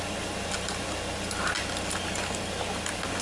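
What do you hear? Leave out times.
Scattered light clicks and ticks of copper jumper wires being twisted together and pushed into a relay module's screw terminal block, over a steady low hum.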